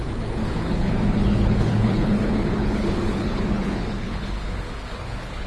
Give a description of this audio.
Under the bridge, The sound of water, Traffic Sound, Birdsong, Very hot weather